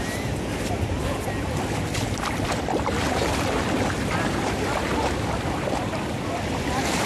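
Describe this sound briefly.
Seaside ambience: waves washing on the shore with wind buffeting the microphone, steady throughout.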